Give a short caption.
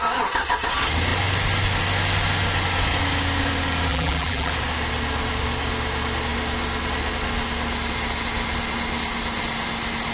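Chevrolet Silverado pickup's engine cold-started in winter, heard from the open engine bay.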